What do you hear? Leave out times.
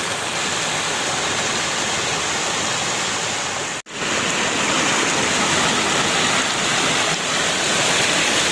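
Steady rush of a rocky forest stream's small waterfalls and cascades pouring over boulders.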